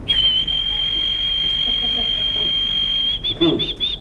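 A man's whistled canary impression through cupped hands: one long, high, steady whistle, then near the end it breaks into a run of quick repeated chirps.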